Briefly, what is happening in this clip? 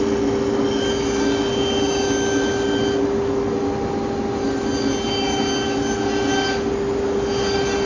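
Bandsaw running with a steady hum while its blade rips through boards. The cutting noise swells and eases several times as the pieces are fed through.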